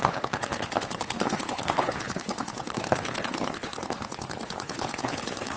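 Paintball markers firing fast strings of shots, several guns overlapping into a continuous rapid popping with many shots a second and a few louder cracks standing out.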